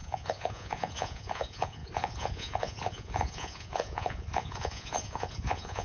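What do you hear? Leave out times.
Hooves of a pair of carriage horses clip-clopping at a walk on a paved path, a steady run of sharp hoof strikes over a low rumble.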